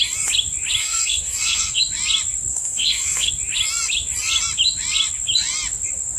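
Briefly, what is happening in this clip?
Common iora (sirtu/cipoh) calls played from an MP3 lure to draw in wild ioras: a fast, unbroken run of short repeated chirping notes. A steady high-pitched whine runs behind them.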